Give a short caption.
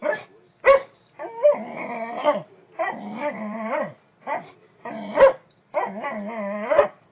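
A dog vocalizes in a string of short, wavering howl-like grumbles with yips mixed in, one call after another.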